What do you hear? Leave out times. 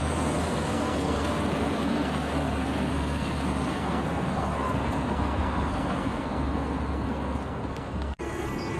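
A road vehicle running through traffic, a steady hum and road noise.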